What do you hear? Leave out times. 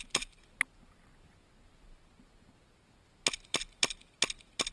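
Airsoft gunfire in short bursts and single shots.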